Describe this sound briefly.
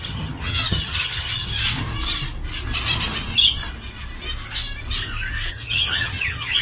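A room full of small cage birds chirping and chattering nonstop, many high short calls overlapping into a dense chorus.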